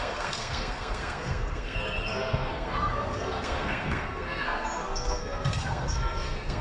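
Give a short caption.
Voices and shouts of players and spectators echoing in a school gymnasium. Scattered sharp knocks of a volleyball being hit and bouncing on the hardwood court are mixed in.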